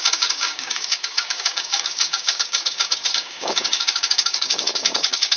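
Hydraulic floor jack being pumped to lift a car, heard as two faint lower strokes near the end. Over it runs a fast, even, high-pitched ticking, about ten ticks a second.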